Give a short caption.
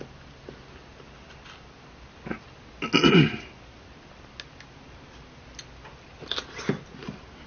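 Close-miked chewing of crisp sour green mango, with irregular crunchy bites and wet mouth sounds.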